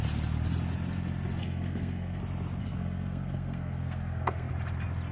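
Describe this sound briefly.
An engine running steadily at a constant speed, a low even hum.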